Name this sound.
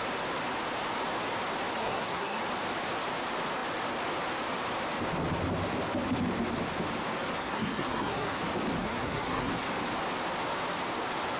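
rain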